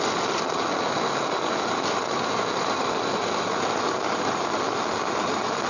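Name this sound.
rain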